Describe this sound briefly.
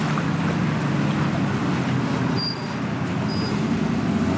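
Off-road rock buggies' engines running and revving as they crawl through a muddy, rocky creek bed, the engine note rising and falling.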